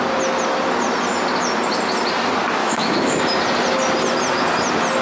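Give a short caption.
Small songbirds chirping in quick short high notes over a steady hum of distant traffic.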